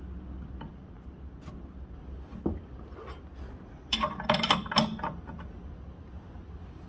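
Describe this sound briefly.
Light metallic clicks and clinks of a connecting-rod bushing press tool being assembled by hand, as a brass piece and nut go onto its threaded rod.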